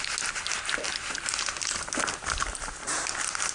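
Yellow rubber glove rubbing back and forth over a clear plastic sheet laid on paper, making a dense, irregular crinkling and crackling.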